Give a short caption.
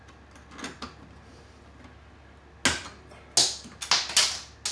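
Lineman's pliers clicking and snapping as they grip and twist No. 10 bare copper ground wires together.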